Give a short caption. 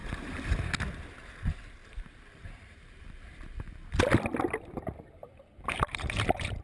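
Water rushing down a water slide around the rider, with scattered bumps and knocks.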